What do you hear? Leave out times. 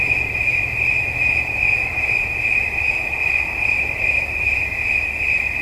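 A cricket chirping continuously: a high, steady trill that pulses rapidly and evenly.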